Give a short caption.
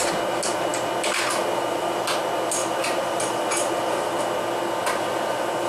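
Electric bass played unamplified, heard only as faint, irregular clicks and taps of the fingers on the strings, over a faint steady electrical whine.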